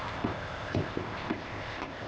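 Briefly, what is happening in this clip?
Semi truck's diesel engine idling steadily, with a handful of short, sharp knocks and taps over it.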